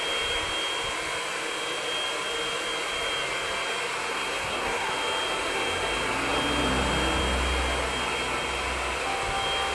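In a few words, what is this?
hair dryer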